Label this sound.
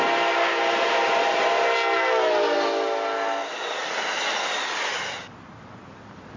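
train horn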